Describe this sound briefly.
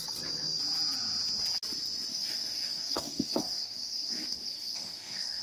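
A steady high insect chirring, with water splashing and squelching as hands wash and squeeze wild mushrooms in a steel bowl.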